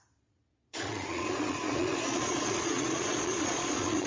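Stand mixer's motor running steadily as it beats butter and sugar together, cutting in abruptly about a second in after a moment of dead silence; a thin high whine joins a second or so later.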